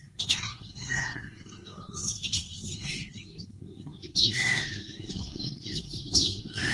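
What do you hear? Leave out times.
Young cockatiel calling: short high chirps mixed with longer hissy, raspy calls, coming irregularly, over a low steady hum.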